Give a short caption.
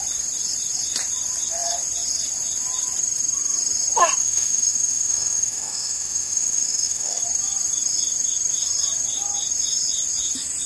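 Insects chirring in a steady high chorus, with a rapid pulsing chirp running through it. A few faint clicks come on top.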